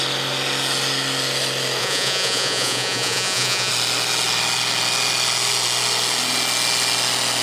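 Pulling tractor's diesel engine running flat out at full load, a loud, steady, unchanging drone as it drags a weight-transfer sled down the track.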